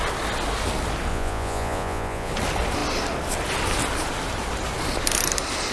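Wind buffeting the microphone with a deep, uneven rumble over a steady rush of open sea.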